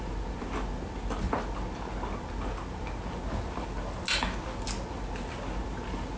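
A person chewing boiled bamboo shoot close to the microphone: soft, scattered mouth clicks and crunches, with one sharper click about four seconds in.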